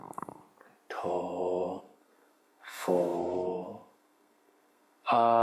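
A Buddhist monk chanting the Buddha's name (nianfo) in slow, drawn-out syllables, three of them, with short pauses between.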